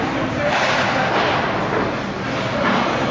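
Ice hockey play on a rink: skate blades scraping the ice and several sharp knocks from sticks, puck or boards. Spectators' voices call out, louder near the end.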